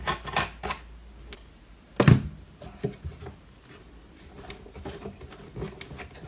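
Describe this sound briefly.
Wooden parts of an oiled-beechwood table easel clicking and knocking as it is folded and adjusted by hand.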